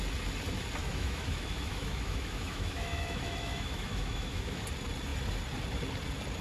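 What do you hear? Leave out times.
Heavy rain falling on a moving car, heard from inside the cabin over steady road and engine rumble.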